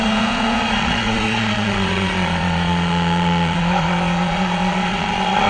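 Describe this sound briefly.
Motorcycle engine heard from an onboard camera at track speed.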